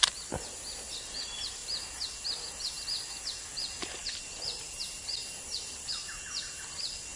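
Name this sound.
bird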